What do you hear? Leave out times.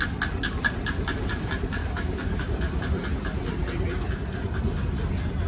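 Steam traction engine driving past at walking pace.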